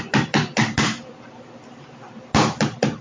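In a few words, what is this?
knife pounding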